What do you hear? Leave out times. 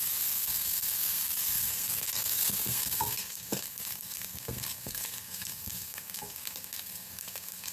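Spam and kkakdugi fried rice sizzling in a frying pan as it is stirred with a utensil.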